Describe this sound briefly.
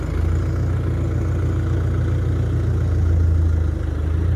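Small yellow school bus's engine idling at the stop.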